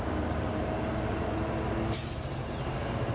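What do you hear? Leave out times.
Coaster bilevel commuter train cars rolling past with the wheels squealing on the rails.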